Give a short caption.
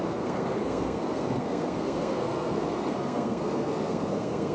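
Sea water washing and surging against the shore: a steady rushing noise.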